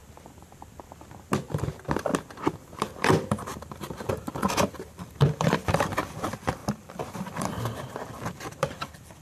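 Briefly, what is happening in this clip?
Paperboard retail box being handled and opened by hand: irregular taps, clicks and knocks of the cardboard with scraping.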